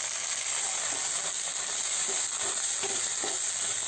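Chopped onions sizzling in butter in a hot non-stick wok on high flame. A run of short stirring strokes from a wooden spatula comes through the middle.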